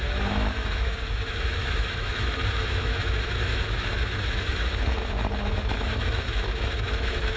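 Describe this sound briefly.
Turbocharged Mazda BP 1.8-litre four-cylinder in an Exocet kit car running hard on track, its note rising and falling with throttle and gear changes.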